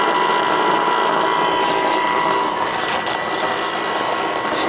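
Small 12-volt DC-to-AC inverter running while it powers an LED bulb, giving a steady whine over a hum.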